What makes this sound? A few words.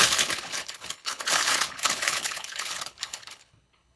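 parchment paper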